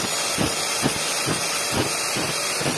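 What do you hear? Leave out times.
Angle grinder fitted with an old tile-cutting disc, running steadily as it grinds the teeth of a bandsaw blade.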